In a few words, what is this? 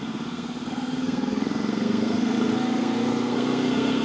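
motorcycle engine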